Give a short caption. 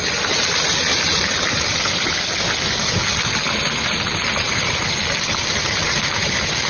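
Water of a small waterfall falling onto rocks: a steady rushing splash.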